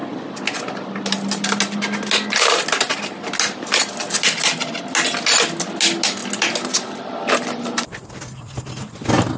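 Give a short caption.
Hand-tool work on a steel sheet: irregular sharp metallic clicks and clanks as the sheet is marked off and gripped with locking pliers and clamps for bending.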